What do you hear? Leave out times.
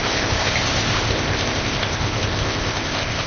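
Steady rain falling on floodwater, an even hiss dotted with scattered sharp drop ticks.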